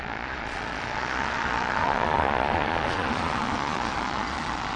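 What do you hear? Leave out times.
A car driving past on a wet road.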